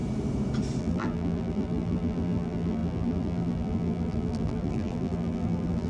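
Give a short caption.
Passenger train running on the track, heard from inside the carriage: a steady low drone from the drive and wheels, with a few sharp clicks and several short hissing bursts.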